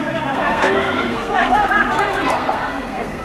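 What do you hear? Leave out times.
Several people talking over one another and calling out, an indistinct crowd chatter with no single clear voice.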